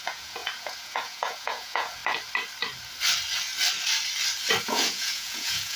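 A wooden spatula knocks and scrapes chopped coriander off a plate into a frying pan, a quick run of sharp clicks about four a second. From about three seconds in, minced meat sizzles as it is stirred with the coriander.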